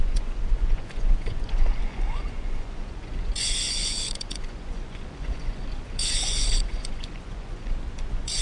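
Fishing reel's drag ratchet buzzing in three bursts of under a second each, about two seconds apart, as a hooked blacktip shark pulls line off. A steady low wind rumble on the microphone lies underneath, with a few handling bumps in the first two seconds.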